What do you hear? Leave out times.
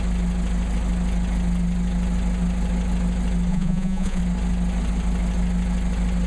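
Volkswagen Beetle's air-cooled flat-four running through a custom exhaust with a Flowmaster 40 Series muffler, idling steadily.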